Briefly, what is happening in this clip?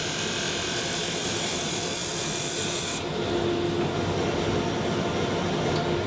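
Wood lathe running while a hand-held turning tool cuts a spinning wooden chair part, a steady machine hum mixed with the rough scraping of the cut.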